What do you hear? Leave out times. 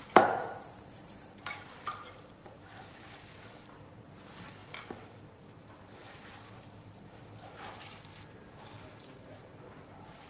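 Hands mixing and pressing crumbled roti with ghee and jaggery in a stainless steel bowl: a soft crackly rustle of ghee-soaked crumbs, with a few sharp clicks and knocks against the bowl.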